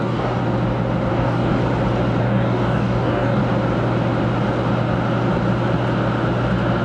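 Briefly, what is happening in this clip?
Cabin noise of a 500 series Shinkansen running through a tunnel: a steady rushing rumble with a constant hum underneath.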